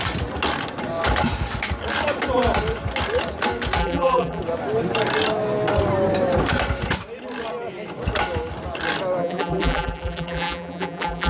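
Irregular clattering and knocking of fire hoses and metal hose couplings being handled and set down, as a firefighting team lays out its equipment around a portable fire pump that is not yet running.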